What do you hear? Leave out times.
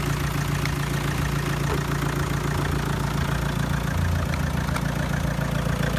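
Renault 1.9 dCi (F9Q732) four-cylinder turbodiesel idling steadily, heard close up in the open engine bay.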